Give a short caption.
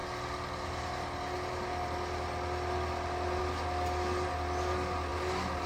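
Skid steer loader's engine starting up and running steadily as the machine is driven.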